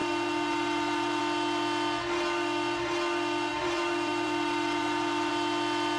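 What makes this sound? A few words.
goal horn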